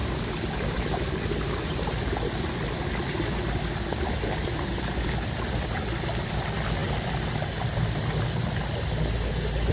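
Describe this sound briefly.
Steady splashing and trickling of water running into a koi pond.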